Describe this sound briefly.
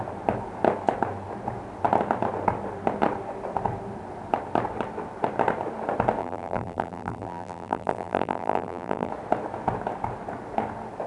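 Aerial fireworks shells bursting in the distance.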